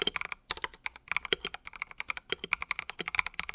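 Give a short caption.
Rapid continuous typing on an Epomaker EP75 mechanical keyboard with Epomaker Flamingo linear switches, a stainless steel plate and ESA PBT doubleshot keycaps. The keystrokes run densely, broken by three brief pauses.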